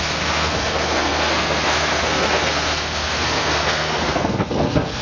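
Steady rush of river water and wind from a moving boat, over a low engine hum. About four and a half seconds in, wind starts buffeting the microphone in gusts.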